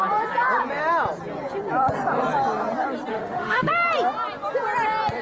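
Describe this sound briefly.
Sideline spectators' overlapping chatter: several voices talking at once, none of it clear.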